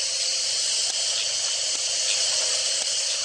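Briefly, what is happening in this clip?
Milking machine running on a cow.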